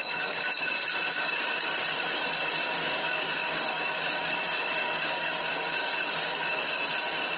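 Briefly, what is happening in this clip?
Tezsan Doruk CNC lathe running, with a steady mechanical whine of several high, constant tones.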